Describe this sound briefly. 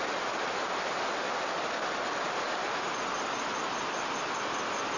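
Steady rush of a flowing river, an even wash of water noise whose tone shifts a few times.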